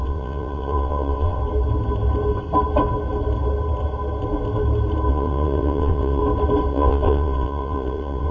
porta westfalica - train sounds
train sounds recorded with contact mic
Porta Westfalica, Germany, 28 June 2010